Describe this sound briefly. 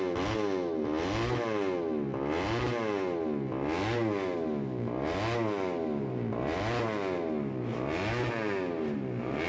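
Race-tuned motorcycle engine revved by hand on the stand, with the throttle blipped again and again so the revs rise and fall in quick succession.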